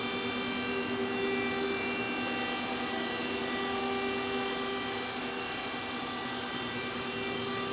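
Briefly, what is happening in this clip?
Steady machine-shop hum of running machinery, with several high whining tones that slowly swell and fade.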